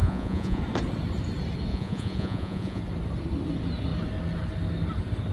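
Steady low rumble of vehicle traffic, with no single event standing out.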